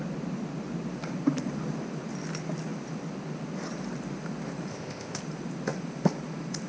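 Gloved hands handling a wet, muddy leather boot: a few small clicks and knocks, sharpest about a second in and three close together near the end, over a steady low hiss.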